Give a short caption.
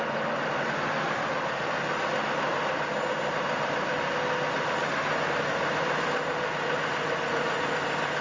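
2012 Dodge 5500 utility truck's engine idling steadily, an even hum that holds the same speed throughout.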